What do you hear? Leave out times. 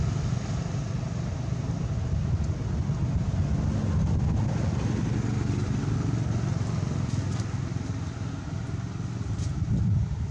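Wind buffeting the camera microphone: a loud, steady low rumble with hiss and no clear pitch.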